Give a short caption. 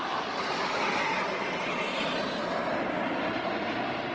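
Loud, steady roar of the jet engines of an aerobatic formation flying over.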